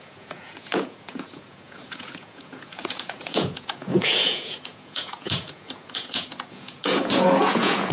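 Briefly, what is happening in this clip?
Buttons on a gaming chair's side control panel being pressed: scattered sharp clicks, coming in a quicker run late on, with some rubbing and handling noise.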